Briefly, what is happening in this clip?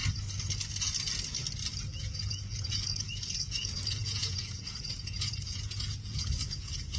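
Tandem pony carriage trotting past: light jingling and rattling from the harness and carriage, over a steady low hum.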